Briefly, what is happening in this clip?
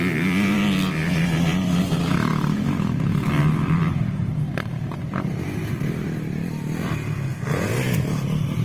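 Motocross dirt bike engines revving up and down as they race around the track, the pitch rising and falling without a break.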